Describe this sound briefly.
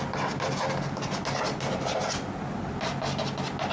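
Chalk writing on a blackboard: a run of short scratching and tapping strokes as letters are formed.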